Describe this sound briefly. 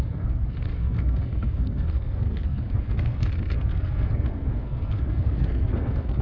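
Mountain bike riding fast down a dirt trail covered in dead leaves: wind buffeting the camera microphone as a steady rumble, with tyre noise and frequent rattles and clicks from the bike over rough ground.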